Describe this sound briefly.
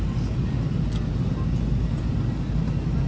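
Steady low rumble of an Airbus A320's cabin at the gate, the air-conditioning and aircraft systems running, with a few sharp clicks and knocks from passengers moving down the aisle and faint voices.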